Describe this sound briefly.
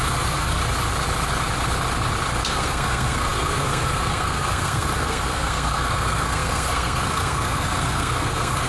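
Heavy diesel machinery running steadily: a deep engine drone from the excavator and dump trucks.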